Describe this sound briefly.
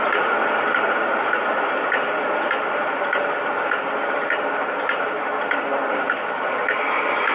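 Model HST power car's DCC sound decoder playing a Paxman VP185 engine sound file through the model's small speaker.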